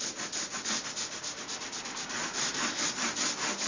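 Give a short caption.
A small bamboo baren rubbed in fast, even strokes over the back of paper laid on an inked rubber printing block, pressing the print.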